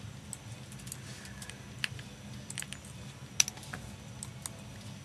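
Light, irregular clicks of typing on a computer keyboard, a handful of taps spread over a few seconds, over a low steady hum.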